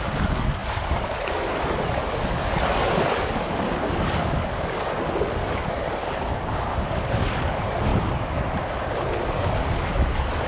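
River water rushing and splashing around the bow of an inflatable kayak running a shallow riffle into small standing waves, with wind buffeting the microphone as a low rumble.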